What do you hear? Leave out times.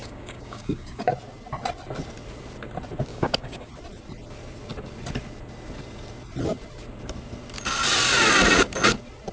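Cordless drill driving screws into the doll-chair pieces in three short runs.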